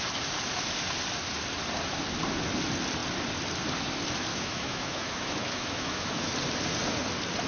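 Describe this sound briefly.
Heavy downpour in a severe thunderstorm: a steady, loud hiss of wind-driven rain pouring onto pavement and roofs.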